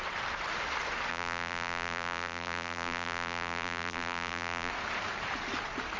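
Crowd of spectators applauding steadily, an even crackling clatter of many hands.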